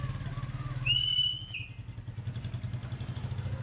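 Honda CD 80 motorcycle's small single-cylinder four-stroke engine running steadily as the bike rides off, with a short flat beep of a horn about a second in.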